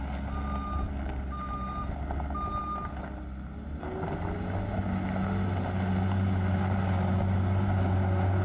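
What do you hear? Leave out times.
Case SR160 skid steer loader's diesel engine running while the machine moves.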